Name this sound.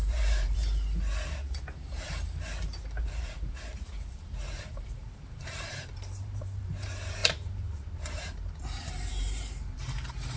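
scope rings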